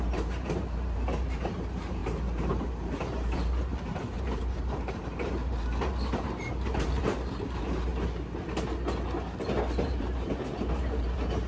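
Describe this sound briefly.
A train rolling behind a small diesel switcher locomotive: the engine runs steadily.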